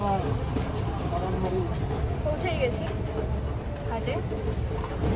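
Riding in an open electric rickshaw through a busy street: a steady low rumble of the vehicle rolling along, with scattered voices of people around it.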